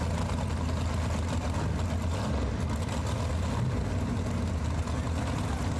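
Drag car's engine idling loudly and steadily, a constant low rumble with no revving.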